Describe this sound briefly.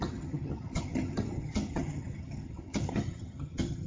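Large Škoda-built steam locomotive hauling carriages approaches and passes close by: a building rumble with a hiss of steam as the engine goes by.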